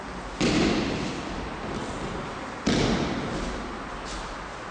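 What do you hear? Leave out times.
Bodies thrown onto tatami mats in martial-arts practice.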